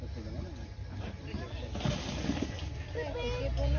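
Men's voices talking at the sideline, getting louder near the end, over a steady low rumble, with a brief hiss about two seconds in.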